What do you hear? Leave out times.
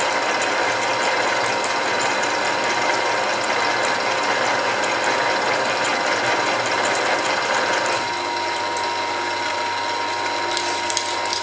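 Milling machine drilling through a steel plate with a twist drill: a steady machine whine under the rough cutting noise of the bit, with chips breaking off and flying.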